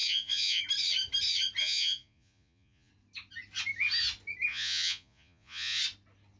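Young blue kakariki chick squawking: a fast run of harsh, raspy calls for about three seconds, then after a short pause three briefer bursts of squawks.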